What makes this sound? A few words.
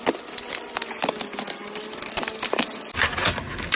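plastic packaging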